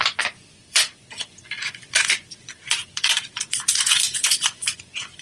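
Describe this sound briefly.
A rust-coloured ink pad rubbed in quick scratchy strokes along the metal rim of a sardine tin to distress its edges.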